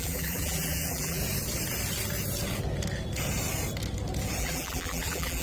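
Aerosol spray paint can hissing as black paint is sprayed onto metal clip-on handlebar clamps, with two brief pauses in the spray about two and a half and three and a half seconds in.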